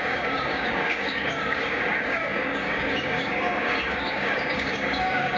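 Basketball game broadcast sound: a ball being dribbled on a hardwood court over a steady wash of arena noise.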